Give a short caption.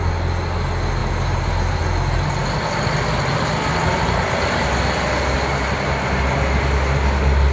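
KiHa 261 series diesel railcar idling.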